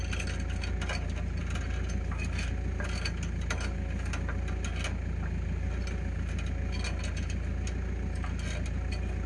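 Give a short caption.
New Holland LS170 skid steer's diesel engine running steadily, driving a hydraulic wire winder that reels in old barbed wire. Frequent sharp clicks and rattles come from the wire as it is wound onto the reel.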